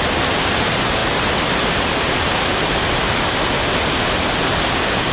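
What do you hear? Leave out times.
Steady rush of a flooded river churning through rapids, an even wash of water noise.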